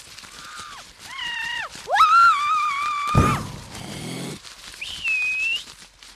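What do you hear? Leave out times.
High-pitched wailing cries that glide up and down.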